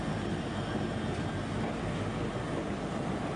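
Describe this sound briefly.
Great Northern electric multiple unit moving along the platform, a steady rumble of wheels and traction motors.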